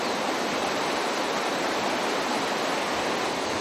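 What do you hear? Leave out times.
Water running along a shallow, stony irrigation ditch (acequia).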